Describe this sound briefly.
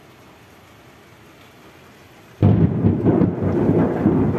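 Heavy rain falling steadily.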